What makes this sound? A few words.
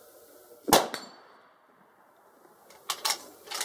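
rifle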